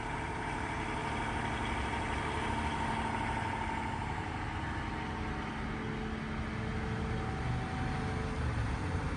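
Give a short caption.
Caterpillar 349E excavator's diesel engine running steadily with a low pulsing rumble while its boom and bucket are repositioned.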